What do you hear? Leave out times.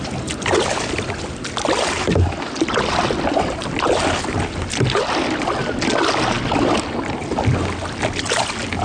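Kayak on a river: water splashing and slapping against the plastic hull with irregular sharp splashes.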